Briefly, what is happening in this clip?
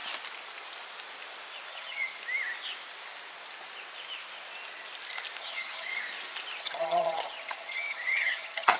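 Rural outdoor ambience.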